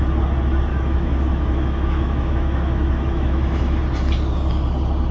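Interior running noise of a diesel railcar: a steady low engine hum with rumbling noise from the running gear as the train creeps along and slows nearly to a stop.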